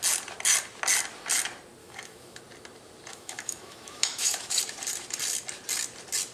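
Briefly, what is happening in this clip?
Socket ratchet clicking in quick, even strokes as it runs in the clutch slave cylinder's mounting bolts. The clicking comes in two spells.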